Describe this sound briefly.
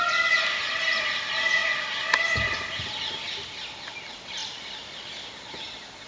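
Dry-forest ambience: a steady chorus of birds and insects.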